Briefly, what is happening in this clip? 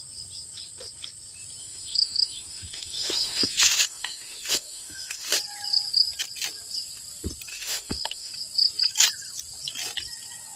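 Insects chirring steadily in an even, high-pitched pulse, over scattered sharp knocks, crunches and scrapes from hands handling food.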